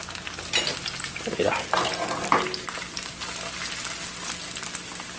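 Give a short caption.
Two eggs frying in a nonstick pan: a steady sizzle with frequent small crackling pops of spattering fat.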